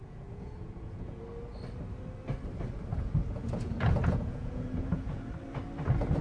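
Inside a JR East 211 series 3000 electric train car, the hum of the DC traction motors and gears rises steadily in pitch as the train gathers speed. From about two and a half seconds in, the wheels knock over rail joints, loudest about four seconds in and again near the end.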